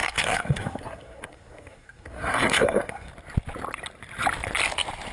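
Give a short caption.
Muddy stream water splashing and sloshing in irregular bursts as a person wades and ducks under a log, with a few sharp knocks against the body-mounted camera.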